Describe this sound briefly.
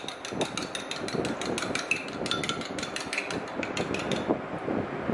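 Raw eggs being beaten with a metal fork in a ceramic bowl.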